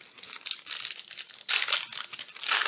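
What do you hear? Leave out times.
Foil booster-pack wrapper crinkling as it is handled and torn open.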